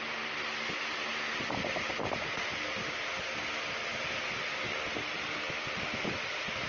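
Steady whir of an electric fan with a low hum. About one and a half seconds in there is a short flurry of rustles and clicks, with a few smaller ticks later, from a sketchbook page and pen being handled.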